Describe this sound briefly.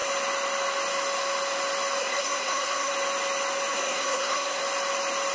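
A steady machine whine with several fixed pitches over a hiss, unchanging throughout, like a small motor or fan running continuously.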